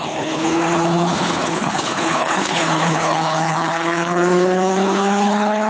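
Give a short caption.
Ford Escort WRC and Escort RS Cosworth rally cars with turbocharged four-cylinder engines accelerating hard past the roadside. The engine pitch climbs and drops again and again as they shift up through the gears. The sound cuts abruptly from one car to the next.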